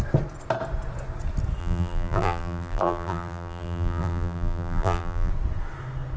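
Scattered sharp knocks and clicks of hand-tool work on a gas-spring mounting bracket being screwed to a kitchen cabinet panel, over a steady low hum.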